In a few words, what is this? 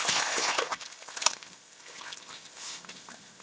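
water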